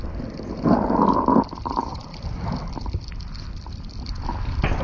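Water heard from inside a submerged action-camera housing: a muffled low rumble with gurgling. It swells louder about a second in and again briefly near the end, over a faint steady crackle.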